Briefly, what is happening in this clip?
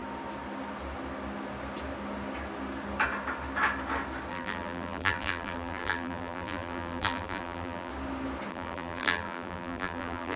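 Steel squat-rack parts knocking and clinking during hand assembly.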